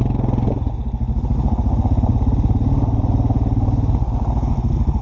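Honda ATV engine running steadily, close up, with a fast, even pulse.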